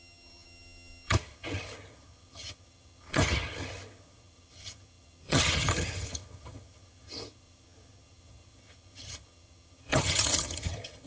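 Mattock striking rocky ground in four sharp blows, the first three about two seconds apart and the last after a longer pause near the end. Each blow is followed by a short rattle of loosened dirt and debris.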